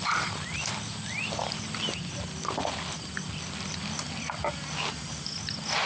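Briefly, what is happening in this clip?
A wooden spoon scraping and clicking in a small bowl of food in short scattered strokes.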